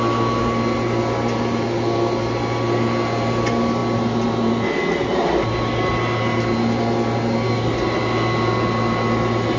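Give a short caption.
Kirby Heritage II upright vacuum running steadily with a constant motor whine, picking up gritty debris from a rug. The debris goes straight through its fan, so it crackles as it is sucked up.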